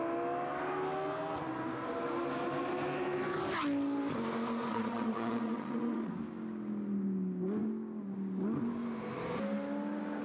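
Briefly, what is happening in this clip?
Audi R8 LMS GT2's 5.2-litre V10 racing engine at speed on track, its revs climbing and dropping again and again through gear changes. Several sharp cracks come on the shifts.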